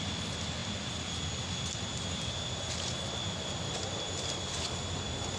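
Footsteps crackling faintly in dry bamboo leaf litter, a few scattered snaps of twigs, over a steady low rumble, with a steady high-pitched tone throughout.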